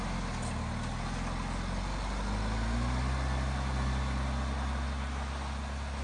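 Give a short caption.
Komatsu D20P bulldozer's diesel engine working.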